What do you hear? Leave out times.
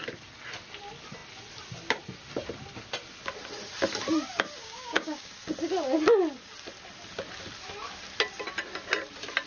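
Metal spoon stirring a thick mash in an aluminium pot.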